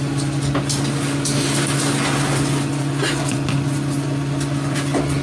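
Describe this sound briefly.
Small plastic toy figures being picked up and moved on a tabletop.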